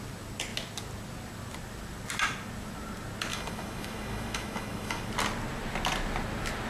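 Large plastic Mega Bloks First Builders blocks clicking and knocking together as they are handled and pressed onto a model. Irregular sharp clicks, the loudest about two seconds in.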